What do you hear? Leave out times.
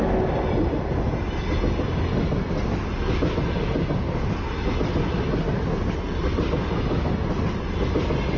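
EP20 electric locomotive hauling a passenger train passes close by.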